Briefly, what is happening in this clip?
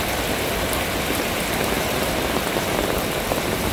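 Steady rain falling on wet asphalt and the surrounding street, a dense even hiss of drops that grows gradually heavier.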